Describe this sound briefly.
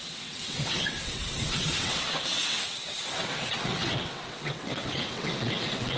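Factory noise of a hot-forging press line: a steady hiss with many short metal clanks and knocks.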